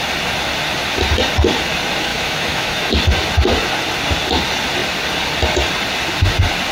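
Computer mouse buttons and keyboard keys clicking, about a dozen faint sharp clicks, mostly in quick pairs, over a faint room hiss.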